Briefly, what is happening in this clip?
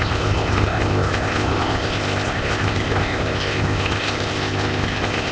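Hawker Sea Fury's Bristol Centaurus 18-cylinder sleeve-valve radial engine running at low power as the aircraft taxis, a steady loud propeller-driven rumble.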